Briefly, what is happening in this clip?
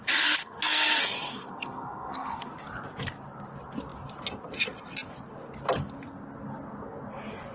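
Hand ratchet clicking on an 8 mm socket as the throttle body bolts are loosened, with scattered knocks and clatter of tools and metal parts.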